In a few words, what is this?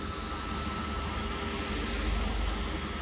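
road roller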